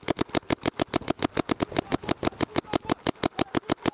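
Shocker RSX electropneumatic paintball marker firing a rapid, steady string of shots, about ten a second without a break.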